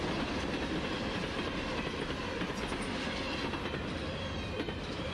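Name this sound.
freight train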